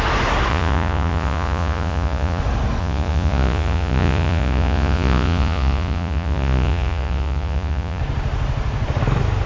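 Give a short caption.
Benelli Imperial 400's air-cooled single-cylinder engine running as the motorcycle is ridden, heard from the rider's seat.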